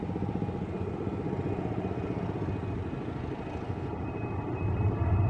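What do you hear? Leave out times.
Lion Air Boeing 737's twin CFM56 turbofan engines at take-off thrust through the take-off roll and lift-off. A steady jet engine noise grows louder.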